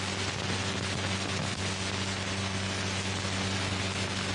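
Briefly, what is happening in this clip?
Surface noise of an old film soundtrack with no speech: a steady hiss over a low hum, broken by scattered clicks and pops.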